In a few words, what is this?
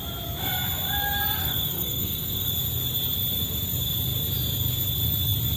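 rooster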